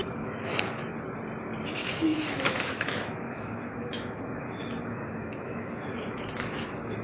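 Pages and cover of a spiral-bound file being turned and handled by hand, with a papery rustle about two to three seconds in and a few short brushes later, over a steady hiss.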